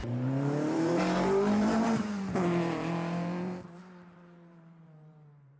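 Car engine revved while stationary: the pitch climbs for about two seconds, drops back, and then settles toward idle, much quieter from about three and a half seconds in.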